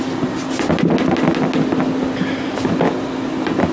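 Plastic Tupperware-style dredging box being closed and shaken, floured green tomato slices knocking around inside: a quick run of clattering plastic knocks about a second in, then a few more later. A steady low hum runs underneath.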